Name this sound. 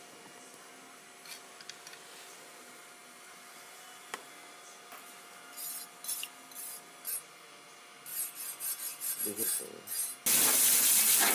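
brush scrubbing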